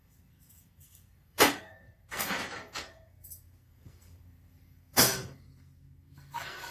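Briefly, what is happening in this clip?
Irregular light metal clinks and knocks, with a few louder clatters, as the sheet-metal ventilator hood and its top nut come off a vintage Sears single-mantle gas lantern and its glass globe is lifted free.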